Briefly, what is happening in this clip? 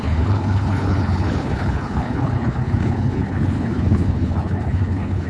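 Street traffic.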